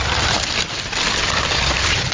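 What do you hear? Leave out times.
Trachycarpus palm fronds and flower stalks rustling and scraping against the camera as it pushes into the palm's crown, over a steady low handling rumble.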